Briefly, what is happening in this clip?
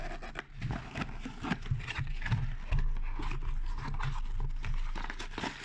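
Clear plastic bags crinkling and rustling as hands rummage through them.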